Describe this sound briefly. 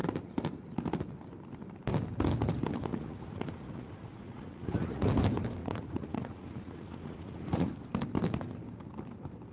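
Aerial fireworks display.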